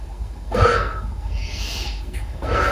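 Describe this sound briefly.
A woman breathing hard in rhythm with a Pilates abdominal exercise.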